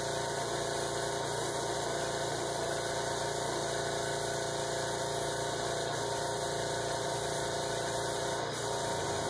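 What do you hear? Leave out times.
Small tankless direct-air diaphragm compressor running steadily, with the hiss of air and paint from an HVLP gravity-feed spray gun as a coat is sprayed. The compressor's bleed valve is cracked open so some air escapes all the time, sparing the diaphragm.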